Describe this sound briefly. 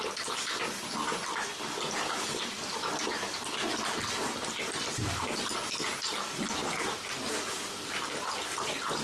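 A five-week-old puppy lapping water from a stainless-steel bowl: a fast, uneven run of small wet clicks and splashes.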